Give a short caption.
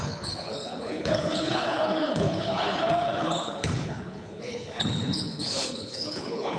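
Indoor basketball game sounds: a ball bouncing on a hardwood court amid the overlapping shouts and chatter of players and spectators, echoing in a large gym.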